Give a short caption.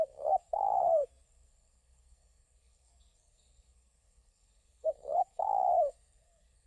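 Spotted dove cooing.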